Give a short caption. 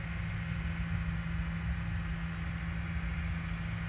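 Camera drone flying overhead, its propellers giving a steady buzzing whine with a low hum and several high held tones.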